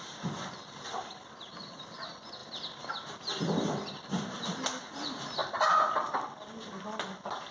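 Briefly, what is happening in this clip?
Chicks peeping in quick, short, falling chirps with chickens clucking now and then, and a few sharp knocks of a wooden spoon against the pot being stirred.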